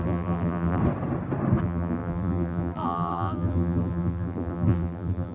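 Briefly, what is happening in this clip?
Loud, close thunder.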